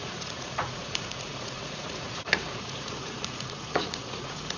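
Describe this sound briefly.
Chicken, onion and shiitake simmering in a soy-sauce broth in a frying pan, giving a steady sizzling hiss. A wooden spoon stirs through the pan, with short clicks now and then as it knocks and scrapes against the pan.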